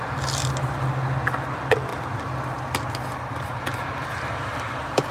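A steady low hum with a few faint, sharp clicks and taps.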